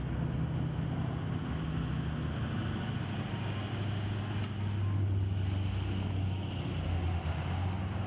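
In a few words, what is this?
traffic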